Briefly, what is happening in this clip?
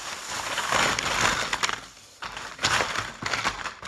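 A thin plastic shopping bag rustling and crinkling in several bursts as packaged fishing lures are pulled out of it and handled.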